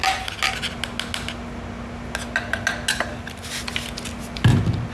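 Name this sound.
putty knife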